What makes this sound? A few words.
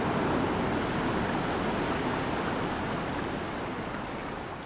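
ocean waves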